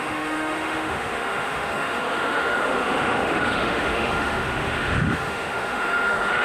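Steady turbine whine and rumble of an Airbus A330-900 airliner on the ground, with a tug at its nose gear. A short low thump comes about five seconds in.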